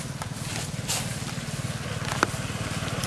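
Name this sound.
engine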